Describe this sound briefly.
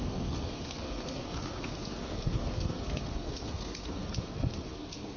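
Wind rushing over the microphone and bicycle tyres rolling on rough asphalt, with frequent small clicks and rattles from the moving bike.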